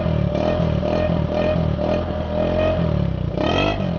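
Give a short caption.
Honda BeAT scooter's single-cylinder engine running loud through an MP7-regulation 'hiung' racing exhaust.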